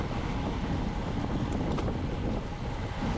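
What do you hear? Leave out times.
Wind buffeting the microphone of a camera moving at bicycle racing speed, a loud, steady, low rush.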